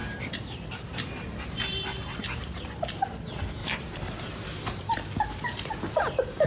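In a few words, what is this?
puppy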